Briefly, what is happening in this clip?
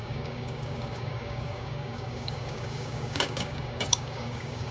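Gummy candy being chewed with the mouth closed.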